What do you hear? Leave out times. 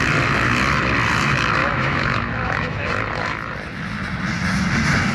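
A pack of motocross bikes running hard together, a dense, steady mass of engine noise.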